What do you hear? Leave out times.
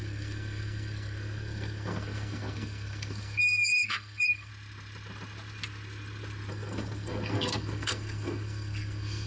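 Clicks and knocks of a teardrop caravan's corner steadies being wound up by hand.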